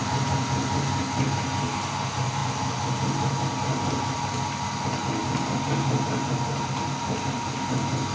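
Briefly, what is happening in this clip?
Electric meat grinder running steadily under load, grinding colored Oreo cookies through its auger and cutting plate: a continuous motor hum with a steady high tone on top.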